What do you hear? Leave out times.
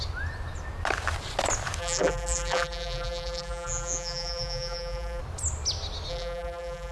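Woodland birds calling.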